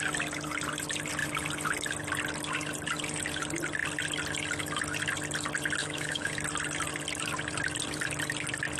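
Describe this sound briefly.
Water trickling and splashing steadily from a spout into an aquarium, over a steady low hum.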